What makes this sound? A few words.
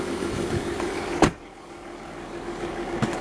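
car engine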